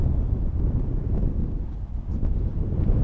Neuer Wind im Brauquartier
Aus der Serie "Immobilien & Verbrechen". Aufenthaltsqualität im neuen Brauereiquartier.
Keywords: Gentrifizierung, St. Pauli, NoBNQ - Kein Bernhard Nocht Quartier, Brauereiquartier.